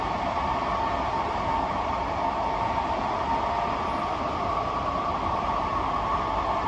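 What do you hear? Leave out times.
Kawasaki–CSR Qingdao Sifang C151B metro train heard from inside the passenger car while running.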